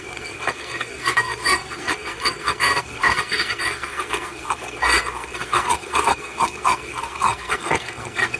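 Ceramic pestle scraping and clicking against a ceramic mortar as it grinds wet red madder pigment into water: a faint, irregular run of short scrapes and taps, thickest in the middle and thinning near the end.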